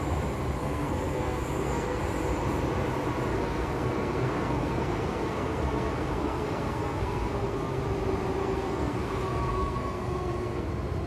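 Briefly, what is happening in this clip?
MTR M-Train electric multiple unit running through a tunnel, heard from inside the car: a steady loud rumble with a motor whine.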